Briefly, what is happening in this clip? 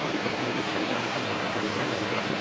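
Ocean surf washing against a rocky shore: a steady, unbroken wash of noise with no distinct wave crashes.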